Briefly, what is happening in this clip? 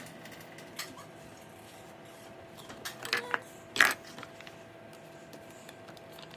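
Irregular knocks and clatter of cups and containers handled around a plastic mixing bowl on a kitchen counter while cake batter is prepared.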